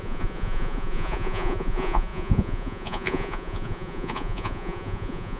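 Scattered clicks and taps of a computer keyboard and mouse, with a quick cluster of clicks about three seconds in and another a little past four seconds.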